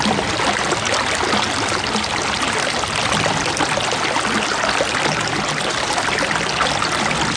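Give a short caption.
Shallow stream running over and between rocks, a steady rushing and babbling.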